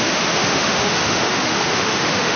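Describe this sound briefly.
Mountain river in spring flow rushing over rocks and small drops: a steady, even noise of white water.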